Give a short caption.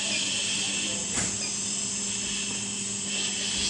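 Steady hiss of gas flowing from a CareFusion Infant Flow SiPAP driver and circuit, running in biphasic mode, over a low steady hum.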